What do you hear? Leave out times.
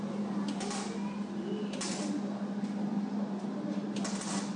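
Arc welding on a steel bench stand.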